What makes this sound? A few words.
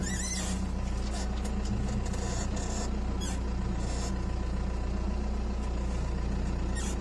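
diesel engine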